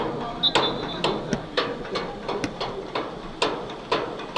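Footballs being kicked: a quick, irregular run of sharp strikes, two or three a second.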